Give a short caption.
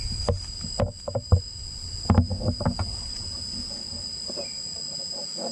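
Insects chirring: a steady high drone made of two constant pitches.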